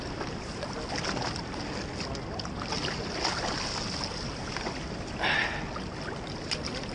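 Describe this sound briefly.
Wind on the microphone over the steady rush of a fast river.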